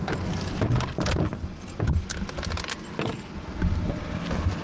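Keys jangling and things being handled in a car trunk: a scatter of short clicks, knocks and rustles.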